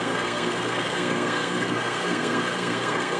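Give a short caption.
Vacuum pump of a jewellery casting vacuum table running steadily, pulling a vacuum on a bell jar to degas liquid investment plaster in a casting flask.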